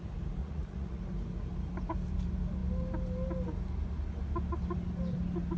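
Domestic chickens clucking softly: a few short clucks, one longer drawn-out note about two and a half seconds in, then a quick run of short clucks about four and a half seconds in, over a low steady background rumble.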